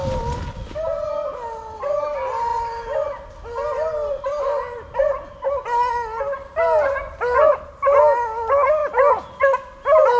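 A pack of beagles baying and howling as they run a rabbit's scent trail, several dogs calling over one another. The calls come faster and louder from about halfway through.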